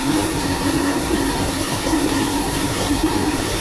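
Steady low hum and faint hiss of background noise, with no other events.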